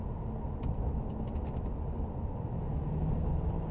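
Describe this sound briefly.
2002 Ford Thunderbird's 3.9-litre V8 running at a steady cruise, heard from inside the closed cabin together with road and tyre noise.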